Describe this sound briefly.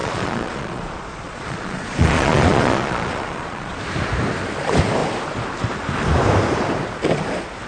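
Small surf breaking and foaming up a sandy beach.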